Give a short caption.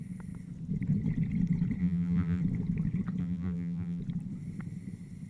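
Scuba diver breathing through a regulator underwater.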